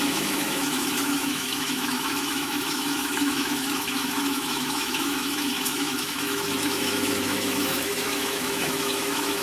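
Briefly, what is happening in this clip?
Front-loading washing machine in its wash cycle: wet laundry sloshing and tumbling in the turning drum over a steady motor hum.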